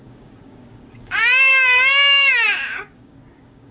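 A baby's single drawn-out cry, about a second and a half long, its pitch rising and then falling.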